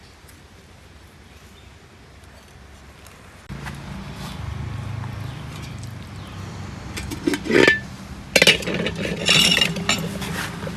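Aluminium cooking pot clanking on a stone slab while it is handled: two loud metallic knocks about eight seconds in, followed by a short rattle. A steady low hum runs underneath from about four seconds in.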